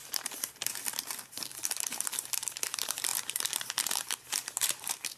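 Thin plastic packaging crinkling and crackling as it is handled, a dense run of small irregular crackles.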